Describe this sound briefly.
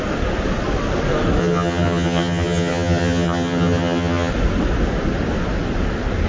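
City street ambience: a steady hum of outdoor noise with a low rumble.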